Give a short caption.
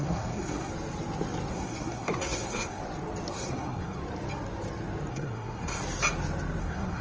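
Metal ladle stirring thick chicken curry masala in a cooking pot over a steady sizzle of frying. A few sharp clinks come as the ladle knocks against the pot.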